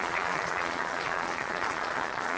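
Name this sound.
audience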